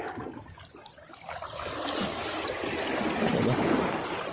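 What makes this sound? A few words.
waves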